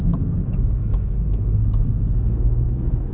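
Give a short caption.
Low, steady rumble of the Cupra Formentor 310's turbocharged 2.0-litre four-cylinder engine and tyre noise, heard from inside the cabin as the car drives along at low speed, with a few faint clicks from the cabin.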